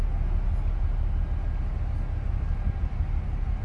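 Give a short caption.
Steady low rumble of a ship's diesel engine, with faint water hiss over it.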